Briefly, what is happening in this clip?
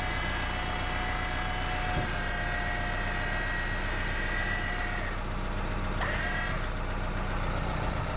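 Mitsubishi Canter 3.3 TDI turbodiesel engine idling steadily.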